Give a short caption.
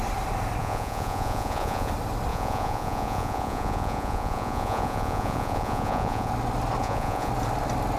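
Royal Enfield Himalayan motorcycle being ridden on the highway: steady engine running under constant wind and road noise.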